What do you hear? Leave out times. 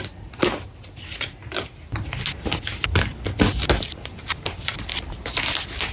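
Photocards being slid out of the clear plastic sleeves of a photocard holder and dropped onto a desk: irregular plastic crinkling and rustling with many light clicks and taps.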